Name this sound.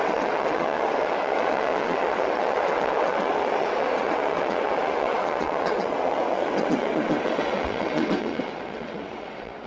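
train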